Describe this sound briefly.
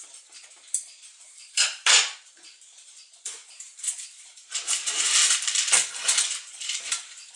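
Scattered sharp metal clicks and clinks as brass parts of a Gustav Becker clock movement and steel forceps are handled during disassembly.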